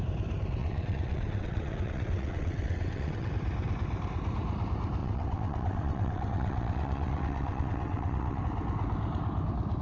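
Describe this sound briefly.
Engine of a rice threshing machine running steadily, with a fast, even low thudding.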